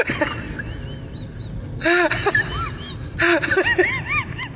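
A voice crying out in short rising-and-falling wails, "wao wao", in three quick clusters, over a steady low rumble.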